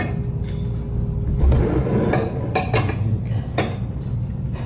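Metal chopsticks and a spoon clinking and scraping against a stainless steel bowl while mixing barley rice and vegetables, about five separate clinks.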